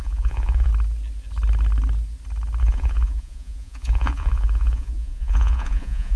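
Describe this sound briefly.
A man talking in short phrases over a heavy, steady low rumble of wind on the microphone.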